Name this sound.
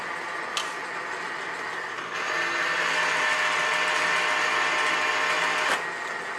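lathe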